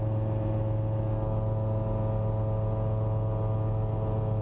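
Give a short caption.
Sky Arrow light aircraft's Rotax 912 flat-four engine and pusher propeller running steadily at takeoff power through the takeoff roll, liftoff and climb, heard from inside the cockpit as an even, loud drone.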